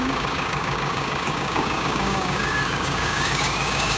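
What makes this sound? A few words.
tractor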